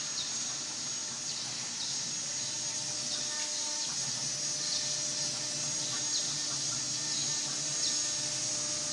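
Stone CNC router's spindle running with a steady high whine while its bit engraves a stone slab; the lower cutting and drive noise dips briefly about three and a half seconds in, then picks up again as the tool moves on.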